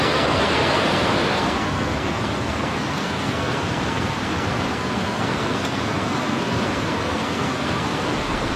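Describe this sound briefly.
Fast mountain creek in heavy flow, whitewater rushing over rocks.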